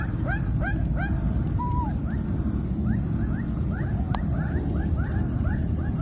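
Baby macaque crying in a steady run of short, squeaky rising-and-falling calls, about three a second, with a steady high-pitched whine underneath.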